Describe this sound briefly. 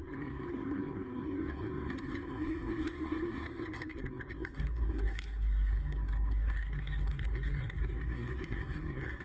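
Can-Am Commander side-by-side's V-twin engine running as it drives along a snowy trail, its pitch rising and falling with the throttle over a steady low rumble, with a few brief knocks along the way.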